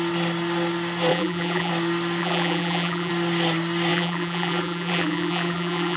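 Mantis MKII spindle on a small CNC PCB router running with a steady whine, its spinning bit cutting into a hand-held block of pink foam: short bursts of cutting noise, about one or two a second at irregular spacing.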